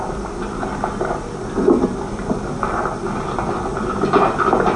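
Irregular light knocks and scrapes of people digging and rummaging to uncover hidden weapons, with a few sharper knocks about two, three and four and a half seconds in.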